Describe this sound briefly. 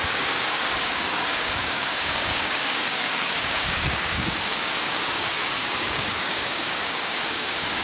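Steady, dense hiss of a waterfall: a thin curtain of water falling from a rock overhang and splashing below. Occasional short low buffets sit under it.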